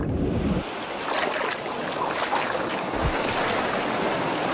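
A low rumble that cuts off suddenly under a second in, then the steady rush and splash of sea water at the surface, with scattered sharp splashes.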